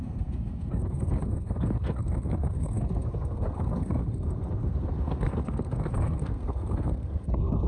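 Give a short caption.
Ananthapuri Express passenger train running at speed, heard from the coach's open doorway: a steady, loud rumble of wheels on rail and rushing air.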